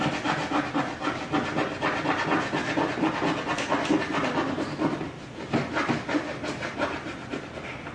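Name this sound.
crayon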